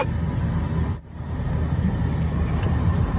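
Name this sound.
dog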